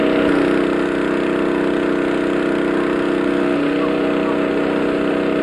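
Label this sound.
engine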